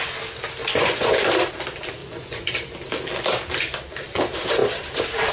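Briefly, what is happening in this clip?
Plastic packaging, an anti-static bag and plastic wrapping, crinkling and rustling in irregular bursts as it is handled and opened.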